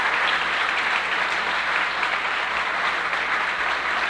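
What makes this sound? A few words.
applause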